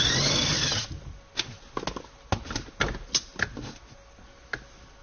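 A power driver with a 10 mm socket runs for about a second, spinning out a hood-release bolt, then a string of separate sharp clicks and knocks.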